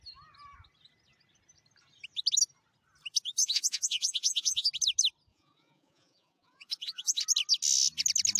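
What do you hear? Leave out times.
European goldfinch singing in bursts of rapid, high twittering notes.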